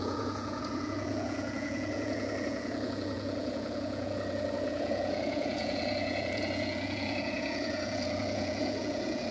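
New Holland 3630 tractor's diesel engine running steadily under load, driving a Vishwakarma thresher as it threshes mustard. The engine and the spinning thresher blend into one even mechanical noise with a low throb underneath.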